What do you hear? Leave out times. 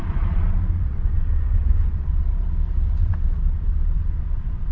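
Steady low rumble of a car's engine and road noise heard inside the cabin.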